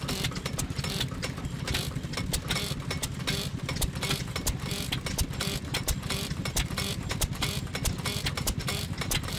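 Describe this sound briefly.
FIRST Type S.H 3 hp kerosene stationary engine running steadily, a constant low hum with sharp clicks from its firing and valve gear.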